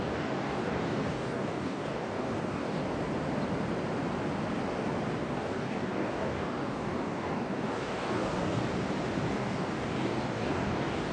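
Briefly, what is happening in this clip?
Ocean surf breaking and washing up a sandy beach: a steady rushing noise with no distinct events.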